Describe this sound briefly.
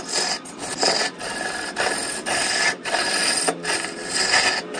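Turning tool cutting into a large wooden blank spinning on a wood lathe.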